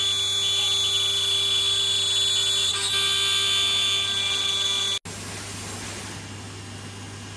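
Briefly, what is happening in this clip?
5-axis CNC router spindle running at high speed and cutting wood, a loud high-pitched whine made of several steady tones.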